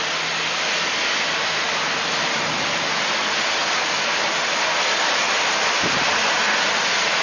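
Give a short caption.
Heavy rain pouring on streets and pavement in a steady hiss.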